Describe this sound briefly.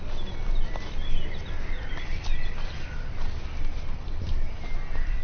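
Outdoor ambience: faint birdsong over a low rumble.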